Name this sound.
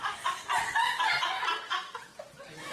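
laughter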